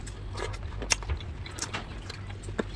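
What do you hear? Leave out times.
Mouth sounds of a person eating fried fish by hand: irregular wet smacks, clicks and sucking while chewing and sucking fish off the fingers, with a low steady hum underneath.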